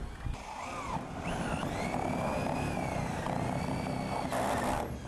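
Power drill driving a screw through corrugated steel roofing: the motor whine rises about one and a half seconds in, holds steady, and stops near the end.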